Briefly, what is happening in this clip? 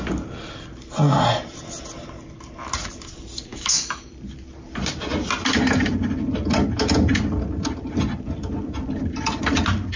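Hands working on thermostat wiring and its plastic parts at the wall: irregular clicks, taps and rustles.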